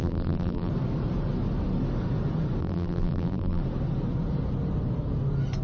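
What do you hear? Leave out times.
Loud, steady engine and road noise heard from inside a car's cabin while driving at speed.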